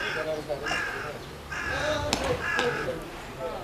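A series of harsh, loud calls, about one a second, with a single sharp crack about two seconds in.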